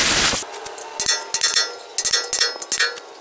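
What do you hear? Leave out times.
Angle grinder grinding the heads off steel frame rivets.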